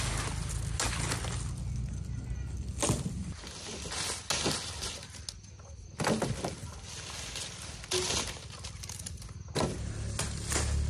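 Blade chopping sugarcane stalks: about eight sharp strikes at irregular intervals, one to two seconds apart.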